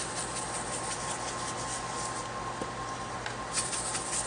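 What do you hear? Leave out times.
Salt shaken from a shaker over raw meat slices on a cutting board.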